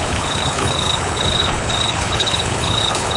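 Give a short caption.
Steady rain falling on trees and grass.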